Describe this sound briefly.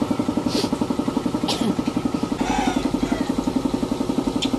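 An engine idling steadily with an even, fast pulsing beat.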